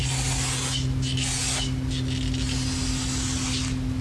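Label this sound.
aerosol spray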